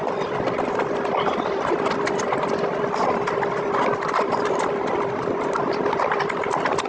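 Close-up eating sounds: wet chewing and mouth smacking as curry, rice and meat are eaten by hand, in many short irregular clicks and smacks, over a faint steady hum.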